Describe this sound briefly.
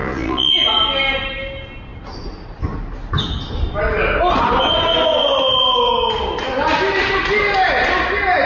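A basketball bouncing and thudding on a wooden gym floor during play, with players' voices calling out through most of it and echoing in a large hall. A few short high squeaks cut in along the way.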